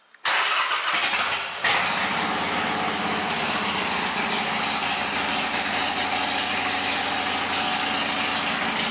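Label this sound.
motorcycle engine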